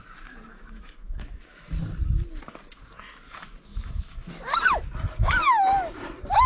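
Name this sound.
goat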